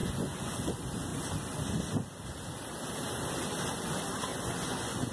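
Steady rushing roar of water gushing from a burst large-diameter water supply pipeline, like a waterfall, dipping briefly about halfway through.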